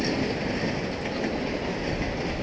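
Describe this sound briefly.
JR passenger train running past on the tracks below.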